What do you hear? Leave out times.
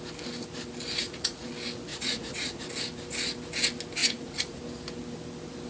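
Scissors cutting through a thick dreadlock close to the scalp.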